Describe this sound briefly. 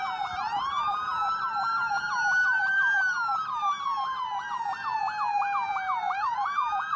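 Several police car sirens wail at once. Their slow rising and falling sweeps in pitch overlap and cross each other.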